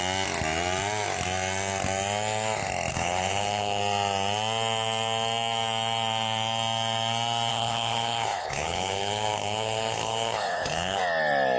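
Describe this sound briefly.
Stihl two-stroke chainsaw cutting through hardwood plank in quick repeated cuts.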